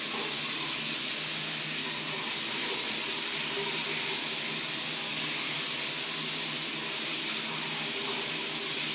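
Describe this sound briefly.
Shower running: a steady, unbroken rush of water spray, with a low steady hum underneath.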